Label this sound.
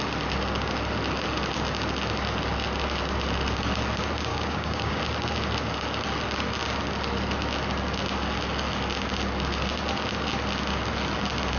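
welding arc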